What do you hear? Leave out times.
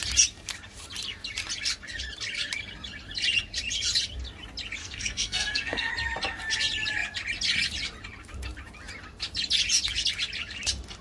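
Small birds chirping continuously.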